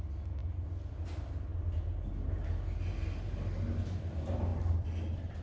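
Loud, steady low rumble and hum of a 1989 Schmitt + Sohn elevator car travelling up a floor, fading near the end as the car slows to a stop.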